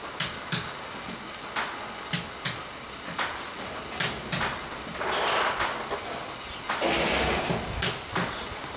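Wood fire crackling under a simmering paella pan: scattered sharp pops, with two rushing swells of noise about five and seven seconds in, the second the loudest.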